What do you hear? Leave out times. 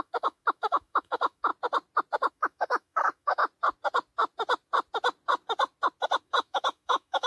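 Chukar partridge calling.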